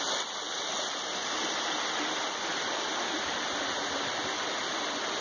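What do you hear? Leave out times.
Steady rush of a waterfall and creek water spilling over shale ledges.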